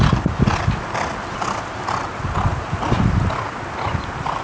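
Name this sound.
horse hooves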